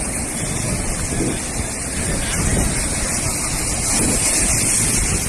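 Wind buffeting the microphone at the seashore, a steady low rumble over the rushing noise of the sea.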